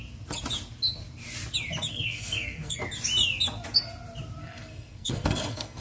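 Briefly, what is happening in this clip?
Female green-winged saltator (trinca-ferro) calling.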